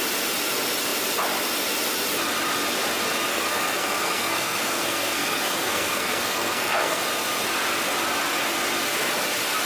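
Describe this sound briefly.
Steady, loud machine noise of an automated sawmill line running, with band saws cutting logs and chain conveyors carrying sawn boards.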